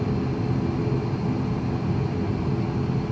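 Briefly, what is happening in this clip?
Twin turboprop engines and propellers of an ATR 72-500 droning steadily, heard from inside the passenger cabin. The pitch holds even, with several steady tones over a hum, as at low power while taxiing before takeoff.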